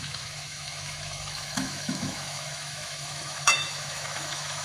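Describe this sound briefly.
Blended chili paste frying in oil with a gentle, steady sizzle.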